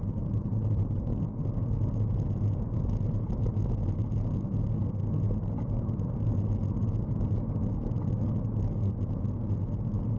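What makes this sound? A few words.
road noise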